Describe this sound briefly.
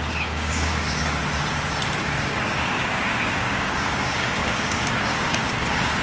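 White-tailed deer grazing close by, soft cropping and chewing of lawn grass. Faint bird chirps come and go over a low steady hum.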